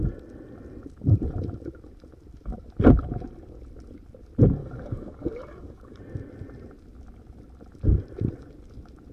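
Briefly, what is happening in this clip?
Underwater sound picked up by a camera in a waterproof housing during a spearfishing dive.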